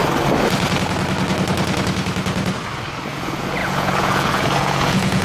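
AH-64 Apache attack helicopter flying low: a rapid, even thudding of the rotor blades over a steady low hum. It fades for a couple of seconds midway, then comes back stronger near the end.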